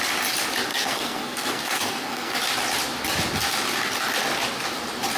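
A metal spoon stirring toy plastic fruit pieces in a plastic bowl, making a steady run of irregular clicks and clatters.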